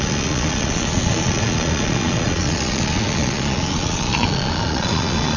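Hot air rework station blowing steadily, a constant airy hiss, while it heats freshly applied UV solder mask to help it cure.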